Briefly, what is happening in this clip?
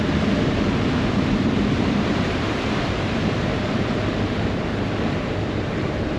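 Ferry wake rushing and churning behind the boat, with wind buffeting the microphone and a low engine rumble underneath.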